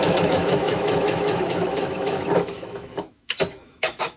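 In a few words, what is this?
sewing machine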